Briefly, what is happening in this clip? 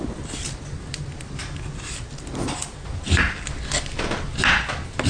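Kitchen prep sounds.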